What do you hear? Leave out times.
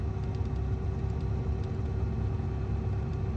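Cummins ISX 11.9-litre six-cylinder diesel engine of an MCI D4500CT motor coach running steadily, its pitch holding constant.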